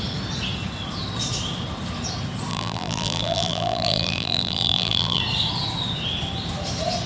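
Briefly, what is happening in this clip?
Birdsong.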